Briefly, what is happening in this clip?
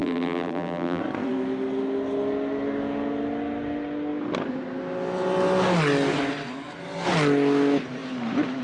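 Ligier JS P4 race car's 3.7-litre naturally aspirated Ford V6 at full throttle, its pitch climbing through the gears several times over repeated passes.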